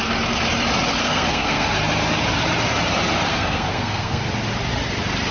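Motorcycle engine running while riding through town traffic, its note shifting in pitch, over a steady wash of road and traffic noise.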